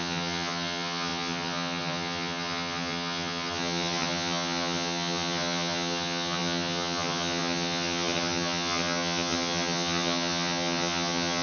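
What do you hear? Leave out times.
Large diesel coach engines running steadily at standstill, a low hum under a broad rushing noise.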